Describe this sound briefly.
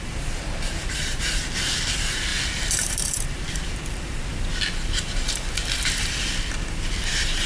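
Blocks of dyed gym chalk crumbled and rubbed by hand.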